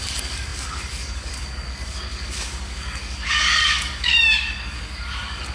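A blue-mutation blue-and-gold macaw gives a rough, raspy squawk about three seconds in, then a short, louder pitched call just after, over a low steady hum.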